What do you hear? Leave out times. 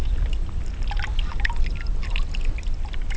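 Water pouring and dripping from a landing net as it is lifted out of the canal, with faint splashes, over a steady low rumble of wind on the microphone.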